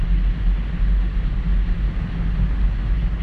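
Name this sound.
wind noise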